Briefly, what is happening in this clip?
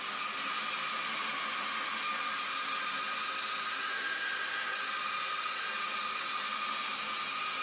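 Laguna bandsaw resawing a tall board on edge: the blade cuts steadily through the wood with a whining noise.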